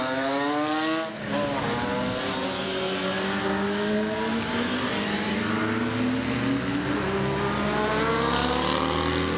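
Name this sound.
motorcycle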